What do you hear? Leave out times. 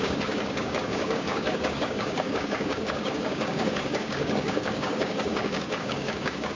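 1963 Frigidaire Custom Imperial washer agitating while it keeps filling for an overflow rinse: the motor and Multi-Matic belt-drive transmission run steadily and the water churns.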